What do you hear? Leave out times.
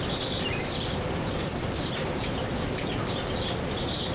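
Light rain pattering on a tin roof: a steady, fairly quiet patter of fine drips.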